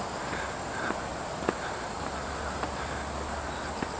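Footsteps on a dirt forest path, a few soft steps, over a steady high-pitched drone of insects.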